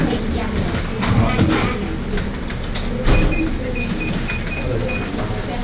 八德郵局, Bade Dist., Taoyuan City - at Post Office
at Post Office
Binaural recordings, Sony PCM D100+ Soundman OKM II
Bade District, 建國路20號, 5 March 2018